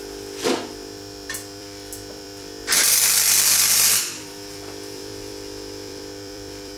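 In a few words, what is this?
welder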